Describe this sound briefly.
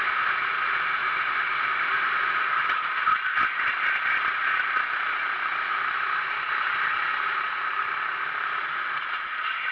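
Sodi RT8 kart's 390cc engine running steadily at racing speed, picked up by a camera mounted on the kart itself.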